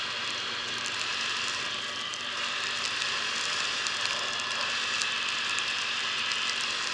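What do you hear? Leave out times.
ATV engine running as the quad rides along a snowy road.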